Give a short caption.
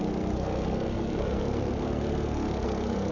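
Go-kart's small petrol engine running hard, close to the microphone. Its pitch drops as it slows for the corners and climbs again as it accelerates out of them, several times over.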